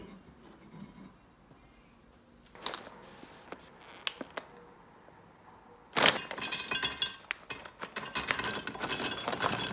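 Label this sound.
pouring nuts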